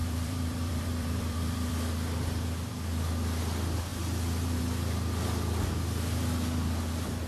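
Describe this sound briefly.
Fishing boat's engine running at cruising speed, a steady low drone, with water rushing past the hull and some wind on the microphone.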